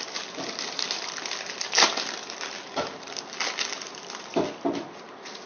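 Candy packaging crinkling and rustling as it is torn open by hand, with a louder crackle about two seconds in.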